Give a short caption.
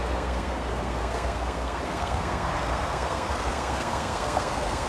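A stream running: a steady rush of flowing water.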